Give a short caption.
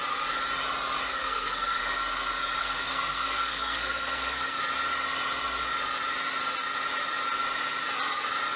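Handheld heat gun running steadily, blowing hot air over a wet epoxy-resin pour.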